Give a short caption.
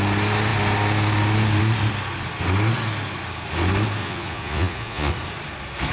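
Diesel super stock pulling tractor engine running.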